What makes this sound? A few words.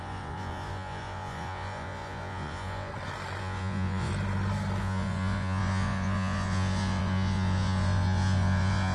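tractor engine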